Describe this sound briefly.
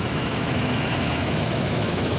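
Road traffic: a large bus drives past close by.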